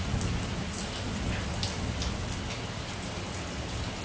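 Heavy rain falling on a tiled terrace: a steady hiss with a deep undertone and scattered sharp splashes of close drops.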